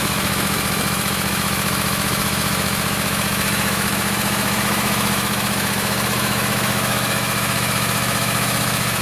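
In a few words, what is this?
lawn tractor engine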